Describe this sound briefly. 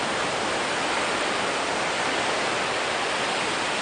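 Small sea waves washing onto a sandy beach, a steady, even rush of surf.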